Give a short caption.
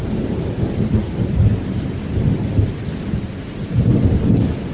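Thunder rumbling low and dying away.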